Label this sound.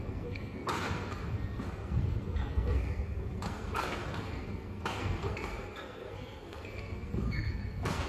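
badminton rally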